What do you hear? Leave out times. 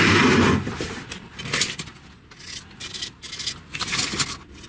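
Square steel tubes being handled on a plywood workbench: irregular metallic clanks, knocks and scrapes as the tubes are set down, shifted and slid against each other and the wood.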